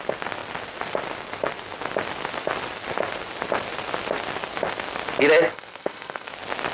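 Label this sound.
footsteps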